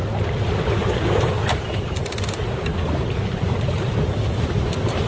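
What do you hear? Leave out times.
Wind buffeting the microphone and water rushing past the hull of a racing sailboat running under spinnaker, a steady rushing noise. A few sharp clicks from the deck gear.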